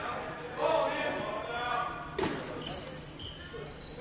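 Basketball bouncing on a hardwood court, with a distant voice calling out on the floor and a single sharp knock a little past halfway.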